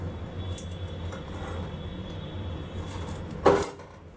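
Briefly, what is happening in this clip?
Gas stove burner flame running with a steady low rumble while flat metal tongs turn a millet roti over it, giving light metallic clicks against the burner grate.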